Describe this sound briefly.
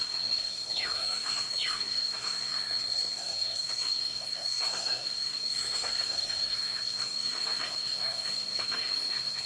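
Marsh ambience: a steady high-pitched insect drone.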